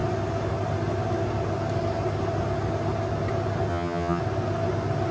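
Steady mechanical hum and hiss with a faint constant whine, like a running air conditioner or fan, unchanging throughout.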